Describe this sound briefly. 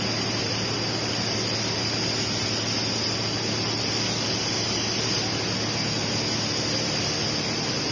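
Steady, loud hiss of an industrial humidification system's spray nozzles misting from overhead lines, blended with the constant din of running factory machinery and air conditioning, with a thin high whistle running through it.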